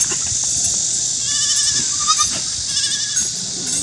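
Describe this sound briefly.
Korean black goats bleating again and again, short wavering calls one after another.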